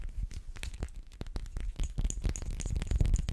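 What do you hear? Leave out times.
Fingers and nails rapidly tapping and scratching a small glass bottle held right against the microphone, with low rumbling handling noise that swells and fades in stretches.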